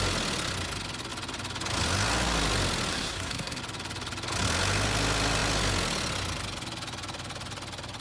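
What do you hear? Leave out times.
Mitsubishi 4D33 four-cylinder diesel engine running at idle.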